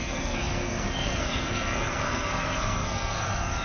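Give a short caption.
Motors of a radio-controlled model catamaran ferry whining, their pitch rising, holding and falling again several times as the throttle is opened and eased, over a steady low rumble.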